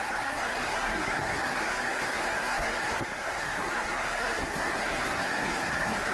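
Diesel railcar's engine idling steadily while the car stands at the platform, with a brief knock about two and a half seconds in.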